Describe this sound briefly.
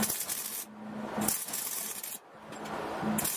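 MIG welder arc crackling in short stop-start runs while tack-welding a steel suspension bracket.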